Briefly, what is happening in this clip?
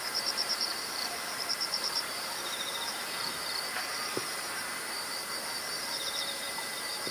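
Insects calling outdoors.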